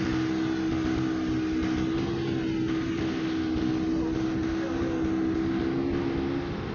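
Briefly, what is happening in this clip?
A speedboat's tiller-steered engine running steadily at speed, with water rushing and spraying along the hull.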